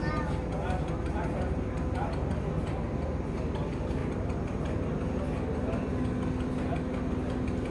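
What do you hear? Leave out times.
People talking in the background over a steady low rumble with a constant machine-like hum.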